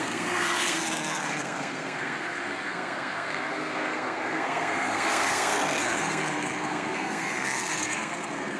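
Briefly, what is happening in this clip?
Race cars' engines on an asphalt short-track oval passing by several times. The sound swells as cars go past, with the engine pitch sliding down as each passes.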